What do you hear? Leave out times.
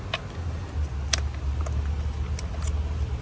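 Cables and plastic connectors being handled and routed along an e-bike frame: scattered small clicks and rustles, over a low steady rumble.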